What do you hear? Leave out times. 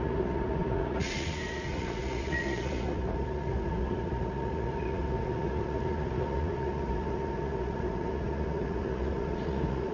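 Keikyu 1500-series train with Mitsubishi GTO-VVVF control, heard from inside the car as it brakes to a stop.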